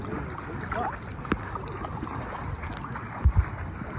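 Lake water lapping and splashing around a paddleboard, with wind on the microphone and scattered small clicks. A quick, dull double thump about three and a half seconds in.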